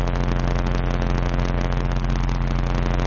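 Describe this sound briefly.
Two Alpine Type-R 12-inch subwoofers in a ported enclosure tuned to 32 Hz, playing deep bass loud at high excursion.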